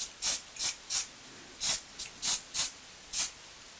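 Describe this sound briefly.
Hairspray can spraying in about a dozen short hissing spurts.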